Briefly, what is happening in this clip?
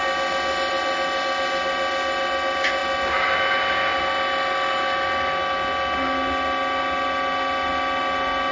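Mori Seiki TL-1 CNC lathe spindle running at speed with a steady whine of several tones.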